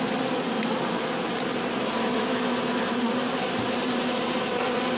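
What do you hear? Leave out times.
Honeybee colony in an open hive humming steadily.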